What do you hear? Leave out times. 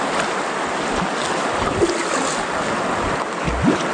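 Fast river water rushing steadily, with wind buffeting the microphone.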